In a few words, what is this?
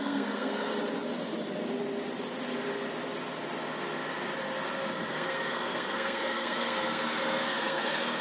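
truck engine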